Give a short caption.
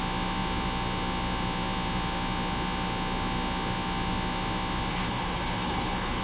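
Steady electrical mains hum with background hiss, unchanging throughout; no handling or other sounds stand out.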